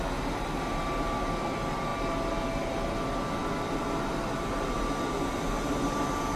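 BL608 robot vacuum cleaner running steadily, a constant suction hiss with faint steady whining tones from its motors, while it works in spot-clean mode over a patch it detected as dusty.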